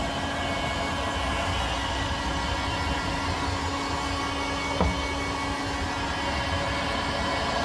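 Ozito handheld hot-air blower running steadily, a rush of air over a constant motor hum, as it heats a fridge door's rubber seal to soften it. A single sharp click about five seconds in.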